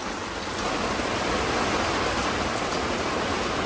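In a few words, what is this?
rain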